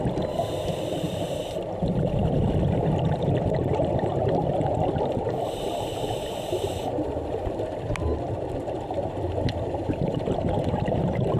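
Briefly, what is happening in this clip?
Scuba diver breathing through a regulator, heard underwater: a muffled bubbling rumble that swells and fades.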